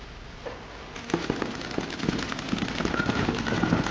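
Several paintball markers firing rapid strings of shots. The shots start about a second in and pile up into a dense, continuous run of pops that grows louder.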